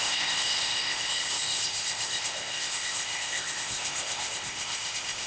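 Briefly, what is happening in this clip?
Homemade vertical band sawmill cutting lengthwise through an old coconut log: a steady sawing noise of the blade in the fibrous wood.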